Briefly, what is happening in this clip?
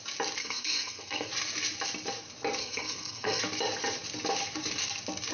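A spatula scraping and knocking irregularly against a stainless steel pan as sliced onions and dried red chillies are stirred, with food sizzling as it fries in a little oil.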